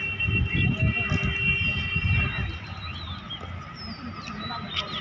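Open-air ambience. A low rumble and a high steady tone run for about the first two and a half seconds, followed by faint high chirps over a faint steady background hum.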